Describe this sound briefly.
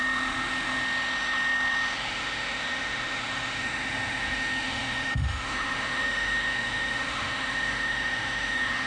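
Electric heat gun running steadily with a constant fan whine, heating a gearbox housing to loosen a bearing.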